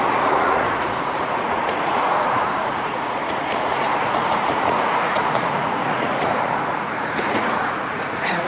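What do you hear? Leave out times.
Steady road-traffic noise from cars passing close by.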